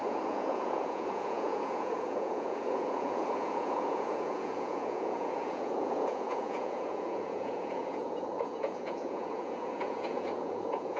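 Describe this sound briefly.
Train running along the track.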